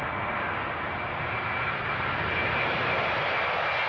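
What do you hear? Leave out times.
Jet engines of a twin-engine Airbus A330 airliner climbing out after takeoff, loud, with whining tones that slowly fall in pitch as it passes.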